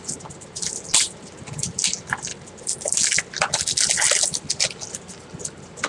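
Plastic Blu-ray case being opened and handled: a sharp click about half a second in, then crinkly plastic rustling that thickens around two and a half to three and a half seconds in.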